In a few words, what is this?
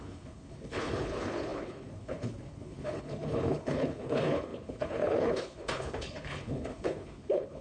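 balloon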